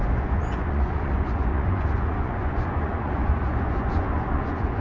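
Steady outdoor background noise with a heavy low rumble, and one brief, faint high bird chirp under a second in.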